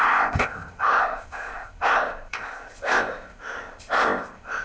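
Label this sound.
breathing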